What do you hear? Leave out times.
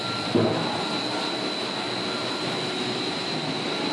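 Puffed corn snack production line running: loud, steady machinery noise with a constant high whine and a steadier mid-pitched tone.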